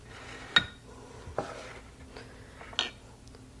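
Glass Pyrex measuring cups being handled on a countertop: three light glass knocks, the sharpest about a second in with a brief ring.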